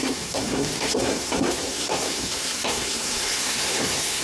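Chopped onions, green chillies, cashews and tomato sizzling in hot oil in an aluminium kadai, stirred with a wooden spatula that scrapes and knocks against the pan every half second or so, less often in the second half.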